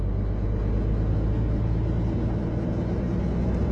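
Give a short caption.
Helicopter engine and rotor running, heard from inside the cabin as a loud, steady low rumble.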